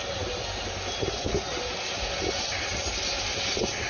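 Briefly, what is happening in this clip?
A John Deere 4430's six-cylinder diesel and the Vermeer round baler it pulls, running steadily far off: an even hum and hiss with no change in engine speed.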